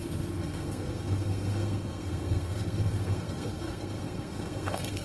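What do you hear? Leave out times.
A steady low rumble from the pot of broth heating on the gas stove.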